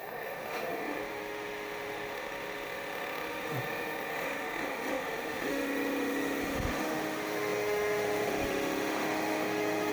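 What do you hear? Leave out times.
Electric motor of a home-made milling head spinning a four-flute end mill in a collet chuck.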